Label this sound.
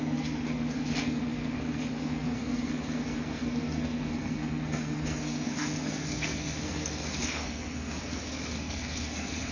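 aerosol spray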